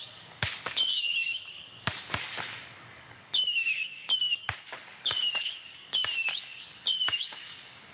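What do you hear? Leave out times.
Black Cat Missile Base 100-shot firework battery firing its small missiles in quick succession.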